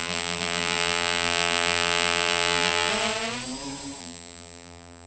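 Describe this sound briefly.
A 6.5-ounce mini quadcopter's motors and propellers hovering with a steady buzz, like a little swarm.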